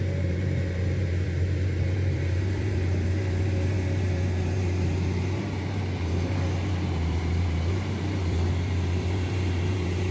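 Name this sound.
excavator engine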